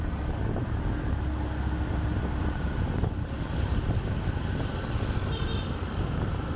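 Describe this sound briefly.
Steady low rumble of a vehicle moving along a city street, mixed with the sound of surrounding road traffic.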